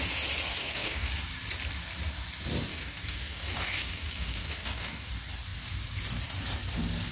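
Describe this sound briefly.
Soft rustling of a knitted wool garment being turned over and straightened in the hands, in a few short bursts.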